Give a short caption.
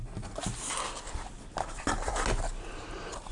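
Handling noise from a metal FIFINE USB microphone and its USB cable being moved about on a desk: light rustling with a few sharp clicks and knocks.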